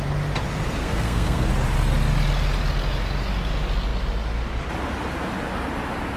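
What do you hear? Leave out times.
Street traffic: car and bus engines running with a steady low hum, over road noise.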